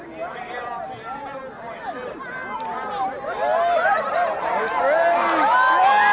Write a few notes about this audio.
Annual horse races along Karekare Beach front